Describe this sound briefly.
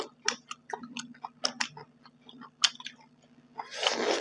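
Close-up eating sounds of two people eating with their hands: wet chewing, lip smacks and small crunches as meat is bitten off the bone.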